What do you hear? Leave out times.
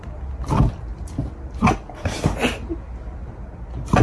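A dog giving a series of short barks on a "speak" command, begging for a treat, about six or seven in all.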